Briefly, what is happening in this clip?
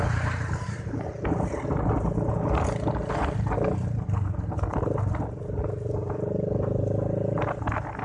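Motorcycle engine running steadily while the bike is ridden along, with gusty wind rushing over the microphone.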